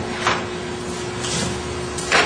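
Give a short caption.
Kenpo karate students moving through Short Form 3, about five sharp thumps and slaps of feet and strikes at irregular intervals.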